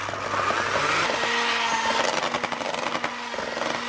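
Electric hand mixer running steadily, its twin beaters whisking cocoa powder into cake batter in a stainless steel bowl. A steady hum settles in about a second in as the cocoa blends into the batter.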